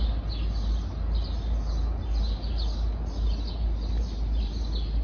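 Small songbirds chirping in short, high, quick notes, about twice a second, over a steady low rumble of outdoor city background.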